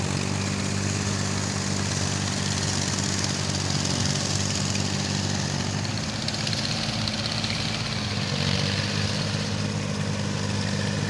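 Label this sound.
tractor engine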